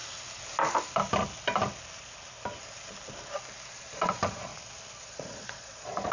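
Diced potatoes and onions sizzling in oil in a stainless steel frying pan, with a steady faint hiss. They are stirred with a wooden spatula in three short bouts of scraping and clatter: about a second in, just after four seconds, and near the end.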